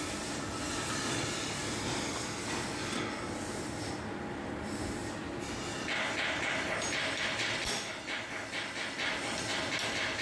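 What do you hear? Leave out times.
Hammer blows on the steel shaft and casing of a twin-lobe Roots compressor being dismantled. Several runs of rapid blows come first.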